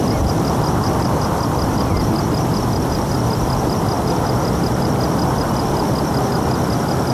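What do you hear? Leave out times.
Crickets chirping in a fast, even pulse over a faint steady hiss.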